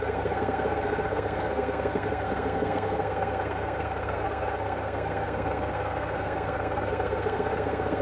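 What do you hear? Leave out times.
8mm film projector running.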